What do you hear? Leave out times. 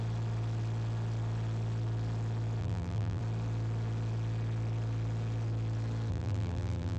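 Small tractor's engine running loud and close at a steady speed while the tractor is driven, holding one even pitch with no revving.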